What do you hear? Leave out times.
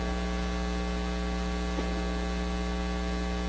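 Steady electrical mains hum, made of several unchanging tones.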